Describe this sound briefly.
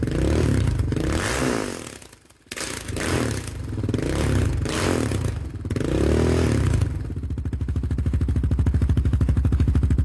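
Honda TRX700XX ATV's single-cylinder engine starting on the electric starter and running through a Sparks Racing stainless full exhaust fitted with a Sparks quiet tip.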